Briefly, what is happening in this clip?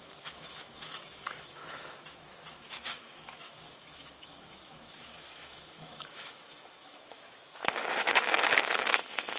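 Homemade steam boiler hissing as water fed back through its copper heat-exchanger coil makes steam. The hiss starts with a few sharp pops, swells.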